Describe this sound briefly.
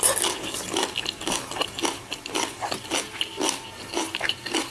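Close-miked chewing and crunching, mouthful after mouthful, as battered crispy fried pork (guo bao rou), rice and eggplant are eaten; a few louder crunches come spaced through.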